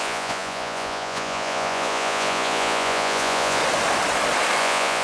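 Small waves washing on the shore: a steady rushing hiss that swells a little toward the end.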